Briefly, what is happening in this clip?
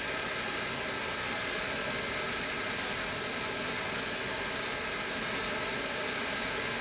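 Pennsylvania Railroad B4-class 0-6-0 steam locomotive 643 standing at idle under steam: a steady hiss of steam with a constant high whine, no exhaust beats.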